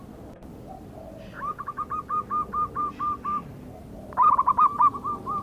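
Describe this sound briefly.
Zebra dove (perkutut) singing: phrases of fast rolling coo notes repeated over and over.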